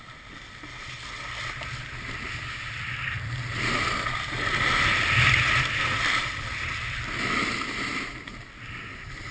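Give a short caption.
Snowboard sliding and scraping over snow, with rushing air, picked up by a GoPro held out on a short stick.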